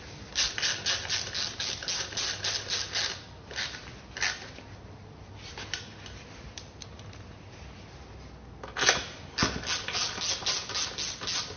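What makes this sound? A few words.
ratchet wrench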